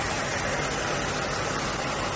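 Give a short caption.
Diesel engine of a portable sand dredger running steadily while driving the sand pump: a constant low hum under a loud, even rushing noise.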